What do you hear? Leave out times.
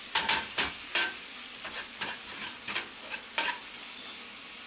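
Spinach frying in an oiled pan, wilted and cooked down, with a steady sizzle.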